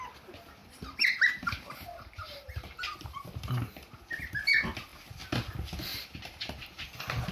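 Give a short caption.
Husky puppies whimpering and squeaking.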